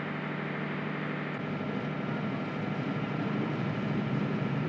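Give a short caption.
Boat engine running steadily, heard on board a river passenger boat: a constant drone made of several steady tones.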